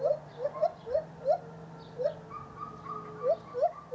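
White-handed gibbons (lar gibbons) calling: a string of short rising whoops, about two or three a second, with a longer held higher note running under them in the second half.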